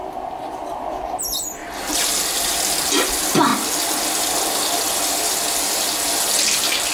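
Bathroom sink faucet turned on about one and a half seconds in and running steadily into the basin, with two brief louder sounds a second or so later.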